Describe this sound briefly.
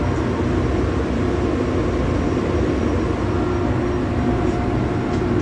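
Steady drone of running machinery in a ship's engine spaces, unchanging throughout.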